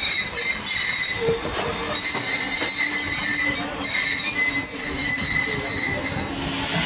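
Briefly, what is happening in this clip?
Railway carriage wheels squealing on the rails as the train moves through the station, a set of steady high-pitched tones over running noise.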